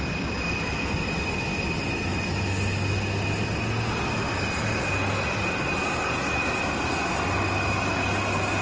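Jet airliner turbine noise on the apron: a steady, loud roar with a high, steady whine over it.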